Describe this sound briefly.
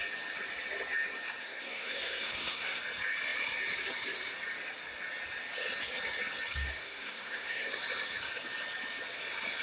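TRESemmé Salon Smooth Professional hair dryer running steadily: a constant rushing hiss of air with a thin steady whine, swelling and easing a little as it is moved around the head.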